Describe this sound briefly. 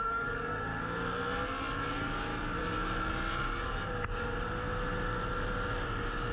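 Suzuki SV650 V-twin motorcycle engine under way at highway speed.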